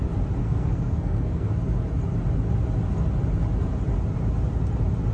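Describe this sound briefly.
Steady drone of a truck cruising at highway speed, heard inside the cab: deep engine and tyre-on-road rumble with no change in pace.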